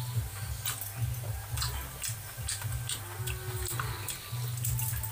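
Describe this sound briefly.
Eating pakhala (water rice) by hand from steel bowls: chewing, with many small sharp clicks scattered irregularly as fingers work the rice in the bowls, over a low uneven rumble.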